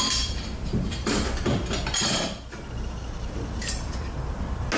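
Automatic-transmission parts (a clutch drum and piston) being handled on a steel workbench: a few sharp metal clinks and knocks, with quieter handling and scraping between them.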